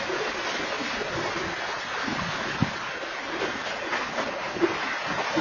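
Freight train of tank cars and boxcars rolling past: steady rushing noise of steel wheels on the rails, with scattered knocks from the wheels and couplers, one about two and a half seconds in and several close together near the end. Heard through a security camera's microphone.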